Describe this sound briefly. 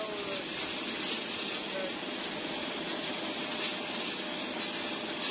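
Poultry slaughter line machinery running: a steady mechanical noise with a low, even hum from the motors and overhead shackle conveyor carrying plucked chickens.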